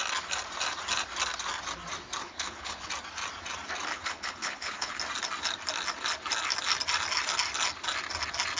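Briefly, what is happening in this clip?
Several bamboo rats gnawing on green bamboo stalks with their incisors: a dense, fast crunching and scraping of teeth on bamboo that keeps going throughout.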